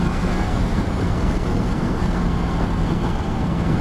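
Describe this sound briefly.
Triumph Trident 660's inline three-cylinder engine running under way. Its pitch rises and falls with throttle and gear changes, over a steady rush of wind and road noise.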